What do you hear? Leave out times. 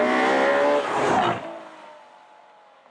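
Ferrari and Lamborghini supercar engines revving hard as the cars accelerate past one after another, loud. The pitch climbs and drops back at each gear change.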